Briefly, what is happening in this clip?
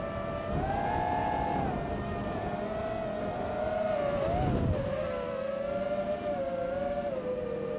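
Electric motors and propellers of a small camera drone whining steadily, the pitch wavering up and down as the throttle changes.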